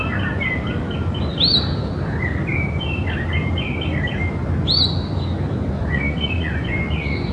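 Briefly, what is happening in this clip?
Wild birds singing.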